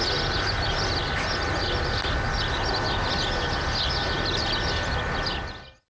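Birds chirping over a steady outdoor background, with one sharp click about two seconds in: a putter striking a golf ball. The sound cuts off suddenly shortly before the end.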